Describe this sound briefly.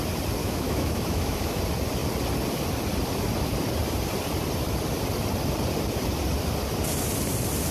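Water rushing out through the open sluice gate of a flooded reservoir: a loud, steady rushing noise.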